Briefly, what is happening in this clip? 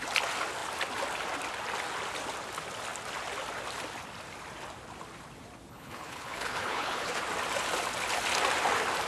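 Water rushing and hissing as a ship's bow wave breaks along the hull.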